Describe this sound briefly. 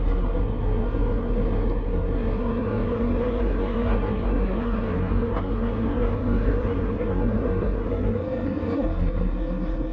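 Diesel engine of a John Deere logging machine running steadily at constant speed, a deep even rumble heard from inside its cab.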